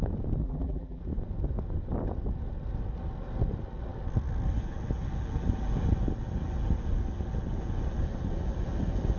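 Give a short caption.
Wind rumbling over the microphone of a camera on a moving bicycle, mixed with tyre noise on asphalt.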